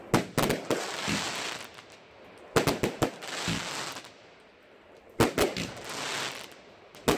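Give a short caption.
Aerial fireworks going off.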